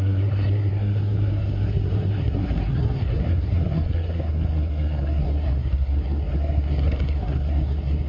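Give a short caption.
Engine of an off-road vehicle driving across sand, heard from on board. It runs at a steady low drone.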